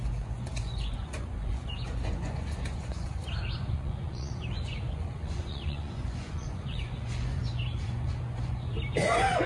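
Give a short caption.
Songbirds chirping in short, scattered calls over a steady low rumble.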